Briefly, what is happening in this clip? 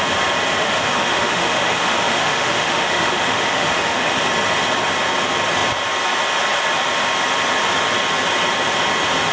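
F-14 Tomcat's jet engines running, heard from inside the cockpit: a steady, loud rushing noise with a constant high whine.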